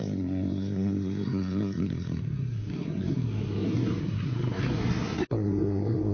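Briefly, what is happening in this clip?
Kawasaki KLX110 pit bike's single-cylinder four-stroke engine running.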